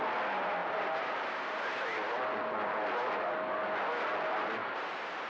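CB radio receiver on channel 28 hissing with band noise during skip conditions, open with nobody transmitting. A thin steady whistle from a carrier beat comes in twice, and faint warbling tones glide in pitch under the hiss.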